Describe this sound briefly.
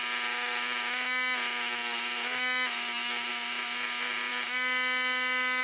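Electric motor of a flood-damaged Lionel 1065 locomotive running in the hand off its transformer, a steady electric whine, on a bench test of whether it will run again.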